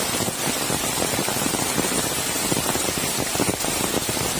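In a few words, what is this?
rain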